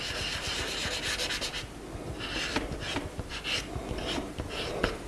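A coloured crayon scratching across paper as flower petals are coloured in: a steady rubbing for about two seconds, then short separate strokes.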